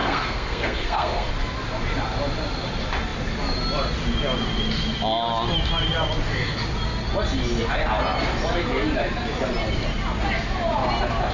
中華市場, Hualien City - Walking through the market
Walking through the market, Traffic Sound
Hualien County, Hualien City, 信義街77巷4號, 29 August 2014